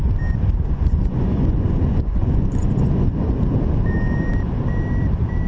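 Wind rushing over the microphone during a paraglider flight, with a flight variometer's short beeps. After a couple of early beeps the tones return about three and a half seconds in as a steady run, creeping slightly up in pitch, which signals the glider is climbing in lift.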